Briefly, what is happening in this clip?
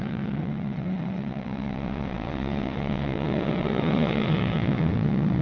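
Motor vehicle engine running on the street outside.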